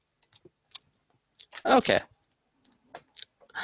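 A few faint, scattered clicks of a computer mouse, coming singly, with one short spoken "okay" in the middle.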